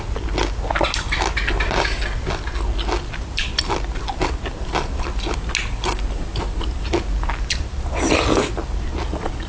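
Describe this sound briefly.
A person chewing crunchy raw vegetables and vegetable laab close to a clip-on microphone: a long run of irregular crisp crunches and chewing.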